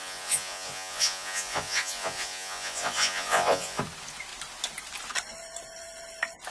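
Call ducklings paddling and dabbling in shallow water in a plastic tray: scattered small splashes and water slaps, loudest just after the start and around three and a half seconds in.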